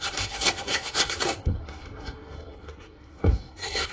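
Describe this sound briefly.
Knife blade scraping the dark crust off old cast-iron cookware, in runs of quick rasping strokes broken by short pauses. A few dull knocks come in between the runs.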